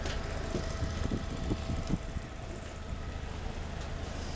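A houseboat's engine running steadily under way, a continuous low hum with a faint steady whine above it. A few dull thumps come between about one and two seconds in.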